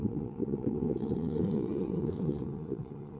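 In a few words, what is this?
roller coaster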